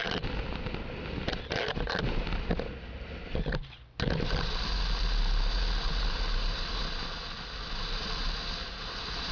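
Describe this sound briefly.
Lego Power Functions electric motors and plastic gears whirring loudly right at the microphone, with knocks and scraping.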